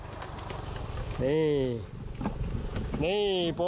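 Wind buffeting the microphone in a low, rumbling haze, broken by a man's short spoken bursts.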